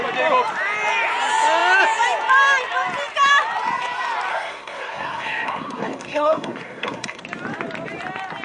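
Many spectators shouting cheers together at a soft tennis match, strongest in the first half. In the second half, sharp hits of rackets on the soft rubber ball come through the voices.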